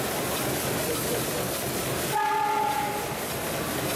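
A short whistle blast of about half a second, one held high tone with fainter tones above it, about two and a half seconds in. Under it runs a steady hiss from running model steam engines.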